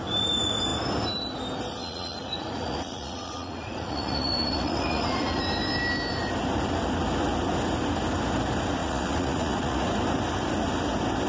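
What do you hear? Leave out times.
SEPTA Silverliner IV electric commuter train coming to a stop.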